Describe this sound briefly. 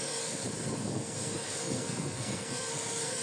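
Steady drone of a fishing vessel's engine and machinery, with a constant mid-pitched hum over a low rumble.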